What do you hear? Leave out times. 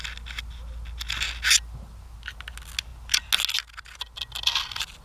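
Rustling and scraping close to the microphone in short bouts.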